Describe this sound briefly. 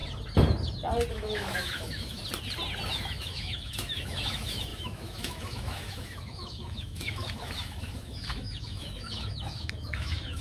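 A flock of young chickens clucking and peeping while foraging, with many short high chirps through the whole stretch.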